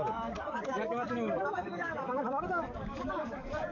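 Several people talking over one another: busy market chatter.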